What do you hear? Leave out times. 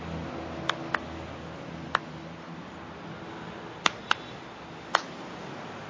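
A person clapping hands.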